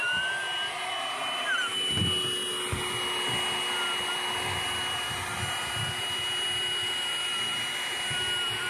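Vacuum cleaner with a hose wand attachment spinning up, its motor whine rising to a steady high pitch about half a second in, then running steadily with a loud rush of air through the hose.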